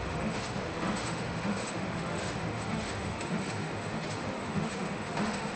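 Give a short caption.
Rusty chain-driven machine running.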